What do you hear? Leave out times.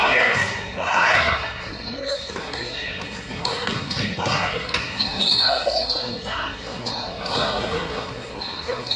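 A basketball being dribbled on a hardwood gym court, its bounces echoing in the large hall, amid the voices of players, coaches and spectators.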